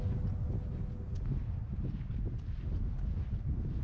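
Wind buffeting an outdoor camera microphone: a loud, gusting low rumble.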